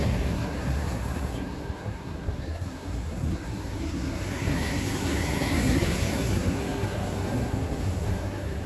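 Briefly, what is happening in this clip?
Road traffic.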